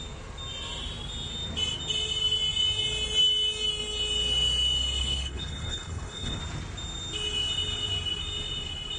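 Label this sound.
vehicle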